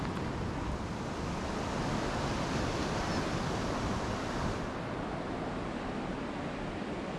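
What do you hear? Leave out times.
Ocean surf breaking and washing up the beach in a steady rush, with wind on the microphone and a few short, high gull calls.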